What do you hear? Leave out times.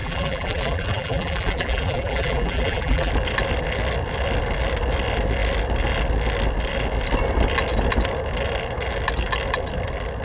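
Fixed-gear bicycle riding on pavement: a steady rumble of tyre and wind noise, with scattered light rattles and ticks from the bike.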